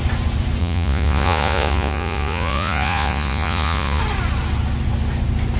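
Corded electric drill boring out a hole in a steel door-hinge plate to widen it. The motor runs with a steady low hum, and in the middle of the cut the bit squeals on the metal, rising and falling in pitch.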